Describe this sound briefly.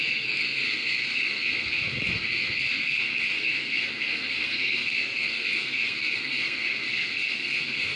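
Excavator-mounted hydraulic circular saw cutting into quarry stone.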